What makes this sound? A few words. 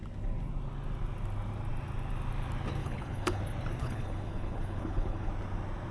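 tractor engine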